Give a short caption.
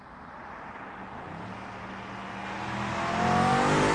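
BMW M850i Convertible's twin-turbo V8 accelerating as the car approaches, the engine note growing steadily louder and rising slightly in pitch.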